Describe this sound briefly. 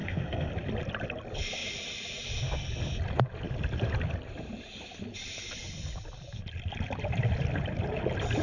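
Scuba regulator breathing underwater: a hissing inhale through the regulator.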